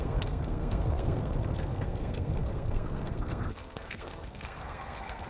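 Night-time wilderness ambience: a low rumble of wind with scattered sharp crackles from a campfire. About three and a half seconds in it drops to a quieter, thinner background.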